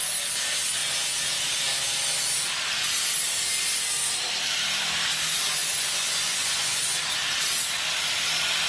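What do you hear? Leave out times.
Electric angle grinder with an abrasive disc grinding small steel pieces, cleaning them to bare metal for welding. The motor's high whine sags as the disc bites and rises again between passes, with about a dozen brief let-offs.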